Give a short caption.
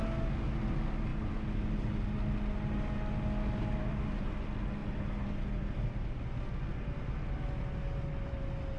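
Honda Integra Type R DC2's 1.8-litre DOHC VTEC four-cylinder engine under acceleration, heard from inside the cabin.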